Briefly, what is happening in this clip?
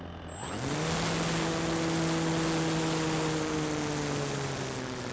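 Electric motor and propeller of a Dynam radio-controlled powered glider, heard from a camera mounted on the plane.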